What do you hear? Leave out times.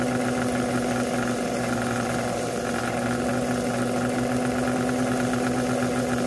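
Small watchmaker's lathe motor humming steadily as it spins a steel screw blank being filed and turned with a graver.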